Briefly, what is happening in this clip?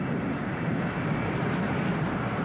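Twin-engine jet airliner climbing out overhead just after takeoff: a steady jet roar.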